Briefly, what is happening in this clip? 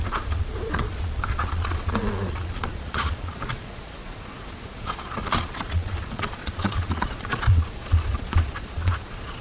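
Baby monkey sucking milk from a bottle nipple: a run of soft, irregular wet clicks and smacks over a steady low rumble.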